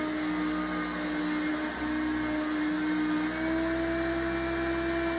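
Hoover Concept One upright vacuum cleaner running on carpet: a steady motor hum over rushing air, its pitch rising slightly about halfway through.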